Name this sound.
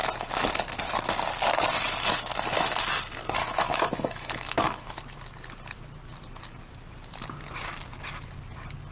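plastic wrap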